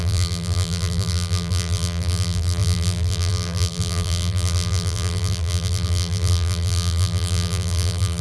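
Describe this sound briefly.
1969 Ford Mustang Mach 1's V8 engine, fuelled by a Holley Terminator Stealth EFI, idling steadily shortly after a cold start, a deep, even note with no revving.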